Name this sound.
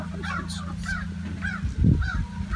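bird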